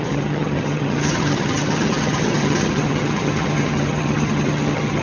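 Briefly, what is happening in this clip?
CC 203 diesel-electric locomotive's engine running with a steady low hum as it hauls a passenger train slowly in, its wheels rolling on the rails. Stretches of high hiss come and go.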